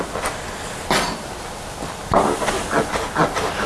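Chef's knife chopping cooked quahog clams on a plastic cutting board: a few quiet knocks of the blade against the board, the sharpest about two seconds in.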